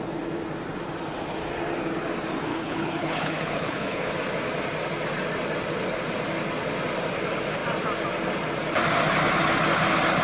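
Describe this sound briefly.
Vehicle engine running steadily with tyre and road noise on a dirt road.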